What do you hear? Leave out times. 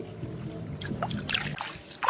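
Koi thrashing in shallow running water, making a string of sharp splashes over the trickle of the flow.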